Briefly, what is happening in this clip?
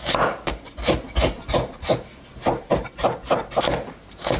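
A Chinese cleaver cutting a carrot on a wooden chopping board.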